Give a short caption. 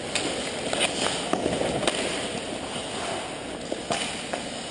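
Ice hockey play close by: skate blades scraping and carving the ice, with repeated sharp clacks of sticks and the puck.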